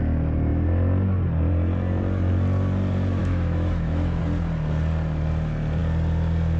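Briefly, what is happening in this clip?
ATV (four-wheeler) engine running while it is ridden along a trail, its pitch rising and falling with the throttle.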